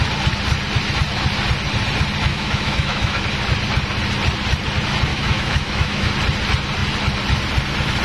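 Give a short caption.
Large sawmill band saw running and cutting lengthwise through a big log as the carriage feeds it: a steady hiss over a constant low machine hum.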